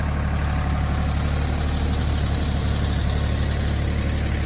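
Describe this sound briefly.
Yanmar YM1802 compact tractor's diesel engine running steadily while pulling a single-furrow plough through the soil.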